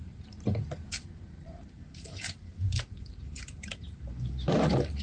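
Flushing water from a car radiator's drain dripping and splashing into a plastic basin in scattered, irregular drops, with a louder splash or knock about four and a half seconds in.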